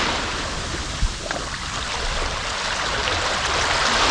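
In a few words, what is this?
sea waves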